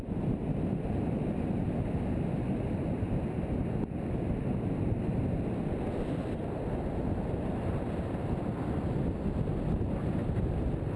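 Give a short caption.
A car driving along a road, recorded by a GoPro HD Hero2 mounted on the car's body: a loud, steady rush of wind on the microphone mixed with tyre and road noise, with no clear engine note.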